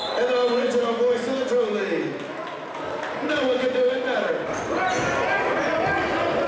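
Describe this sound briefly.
Basketball dribbled on a hardwood gym floor, its repeated bounces echoing in a large gym under the voices and shouts of the crowd.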